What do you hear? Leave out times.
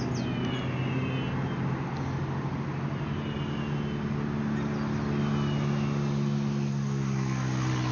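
A motor engine running steadily.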